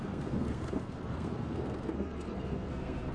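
Wind buffeting the camera microphone: a steady, choppy low rumble.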